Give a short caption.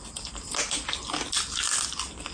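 Close-up mouth sounds of a person chewing and biting into cooked chicken drumstick meat.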